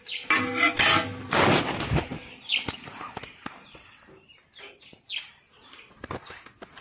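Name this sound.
clatter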